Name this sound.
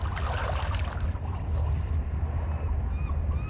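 waves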